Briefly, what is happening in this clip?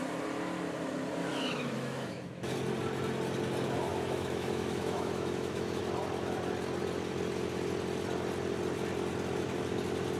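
Drag-racing engines at the starting line: a Chevrolet Silverado dually pickup and a classic car running steadily while staged.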